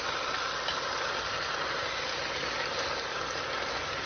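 Curry chicken, potatoes and carrots sizzling in a pot, a faint steady hiss, with one light tap about a second in.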